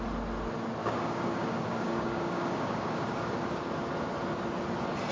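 Steady mechanical hum of a car ferry's engines and machinery heard on the open car deck, with a few steady tones in it. The deepest rumble drops away just before a short clank about half a second in, and a brief clatter comes near the end.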